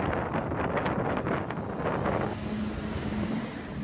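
A red SBB electric locomotive and its passenger coaches rolling past at close range, with a heavy rush of running noise. About halfway through the rush eases as the coaches go by, and a steady low hum sets in.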